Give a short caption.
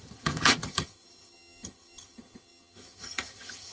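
Side cutters and a thin metal wire being handled on a workbench: scattered small clicks and taps.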